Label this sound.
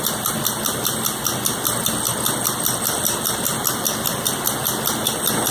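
pocket watch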